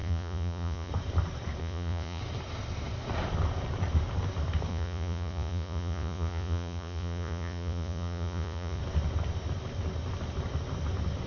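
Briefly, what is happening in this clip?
A salmon head simmering in a pan on a portable gas stove, heard as a steady low rumble.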